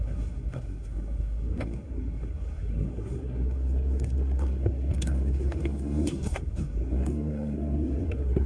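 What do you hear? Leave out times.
Jeep Gladiator's V6 engine pulling at low speed on a rough dirt trail.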